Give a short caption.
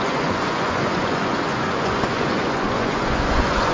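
Steady rush of flowing river water mixed with heavy rain, with a few faint ticks.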